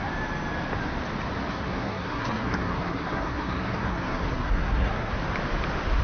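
Steady outdoor rumble and hiss with no distinct events, swelling and growing more uneven near the end.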